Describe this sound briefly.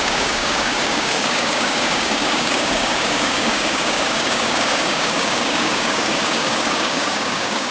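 Small mountain river rushing and splashing over rocks, a steady rush of water.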